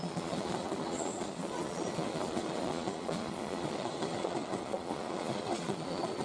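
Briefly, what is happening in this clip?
Freight train of container flatcars and tank cars rolling past close by, its wheels clattering steadily over rail joints.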